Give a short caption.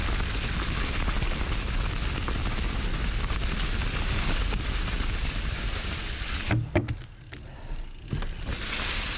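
Marin Team Marin 2 hardtail mountain bike ridden over a dry-leaf-covered forest trail: a steady rush of tyre noise and wind rumbling on the microphone.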